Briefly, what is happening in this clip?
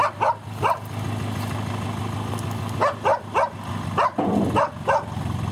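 A dog barking over and over in quick runs of several barks, over the steady low running of a dump truck's engine as the truck tips its bed of logs.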